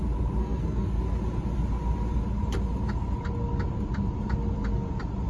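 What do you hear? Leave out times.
Steady rumble of a truck's engine and road noise heard inside the cab at highway speed.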